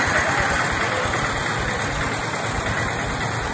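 A car engine idling over a steady hiss of street noise.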